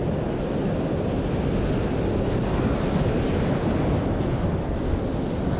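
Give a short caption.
Rushing whitewater of a flood-swollen river rapid, heard close up from a canoe running through it, with wind on the microphone.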